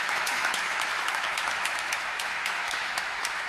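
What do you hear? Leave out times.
Congregation and clergy applauding in a large church, steady clapping that starts just after the speech ends and keeps on.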